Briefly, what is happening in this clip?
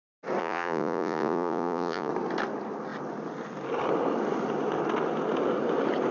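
Skateboard wheels rolling loudly over rough pavement, with sharp clacks of the board hitting the ground.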